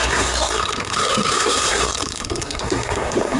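Small Shimano spinning reel clicking rapidly under load from a hooked snapper. A faint thin whine comes in from about a half to one and a half seconds in.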